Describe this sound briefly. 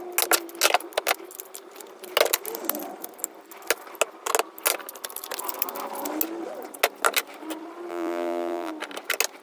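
Pliers clicking and scraping against rusty steel parts of an old dart rifle.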